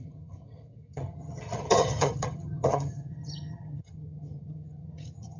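Wire-mesh skimmers clinking and scraping against a large metal stockpot as boiled beef is lifted out of the broth, with several sharp clinks between about two and three seconds in, over a steady low hum.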